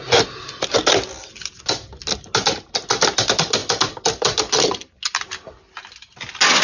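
Rapid plastic clicking and knocking as circuit breakers are worked off a metal DIN rail in a fuse box, in quick runs of clicks. A short burst of rustling noise comes near the end.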